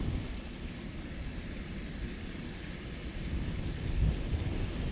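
Wind buffeting the microphone: a low, steady rumble with a gust swelling about four seconds in.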